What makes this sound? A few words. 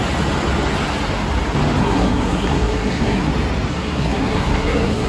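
bus engine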